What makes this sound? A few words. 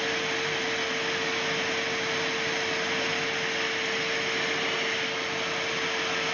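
vacuum cleaner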